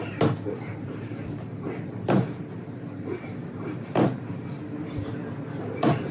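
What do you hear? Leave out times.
A plastic laundry-detergent jug, used as a hand weight, set down on a wooden floor at each repetition.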